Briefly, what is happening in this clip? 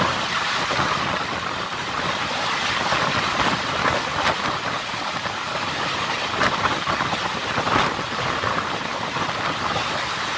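Passenger train coach running at speed, heard from an open window: steady rumble and wind rush with the wheels clattering over the rail joints.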